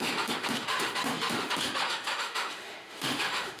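A rapid series of punches landing on a hanging heavy punching bag, about three to four blows a second. A quieter spell follows, then louder blows near the end, with a short laugh at the very end.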